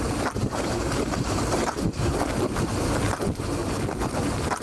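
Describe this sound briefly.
Dishwasher wash cycle heard from inside the tub.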